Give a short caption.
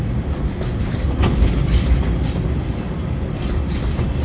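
Container flat wagons of a freight train rolling past: a steady low rumble with irregular clacks as the wheels cross rail joints.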